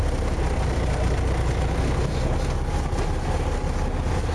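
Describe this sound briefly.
Diesel engine of a semi-truck tractor running steadily, heard from inside the cab as the truck drives slowly.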